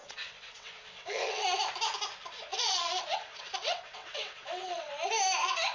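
Baby laughing in several bursts of high-pitched giggles whose pitch wavers up and down, starting about a second in.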